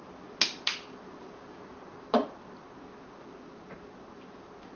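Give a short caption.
Small objects handled on a wooden tabletop: two sharp clicks in quick succession.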